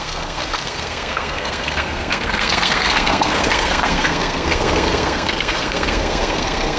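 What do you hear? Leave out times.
Mercedes-Benz GLK SUV driving off-road.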